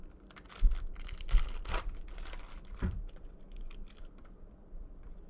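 Trading card pack wrapper torn open and crinkled: a run of noisy rips and crinkles from about half a second in, then light clicks and rustles as the cards are pulled out and handled.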